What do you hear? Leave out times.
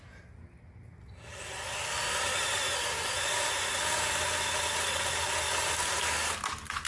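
Battery-powered electric chainsaw cutting through a flowering plum tree branch in three runs with short pauses between them.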